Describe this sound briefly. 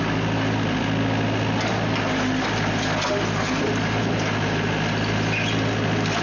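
Doosan DX55W wheeled mini excavator working, its diesel engine running steadily. Brick and concrete rubble crashes and clatters in bursts as the bucket dumps loads into a steel dump-truck bed and digs through demolition debris.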